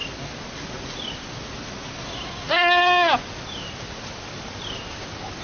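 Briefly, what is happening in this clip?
Goats bleating.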